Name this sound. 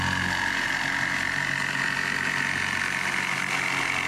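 jigsaw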